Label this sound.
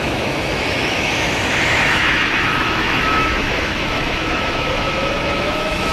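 speedboat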